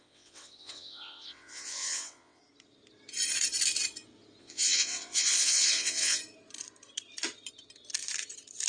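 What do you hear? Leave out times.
Knife cutting through a crispy potato frittata on a wooden board.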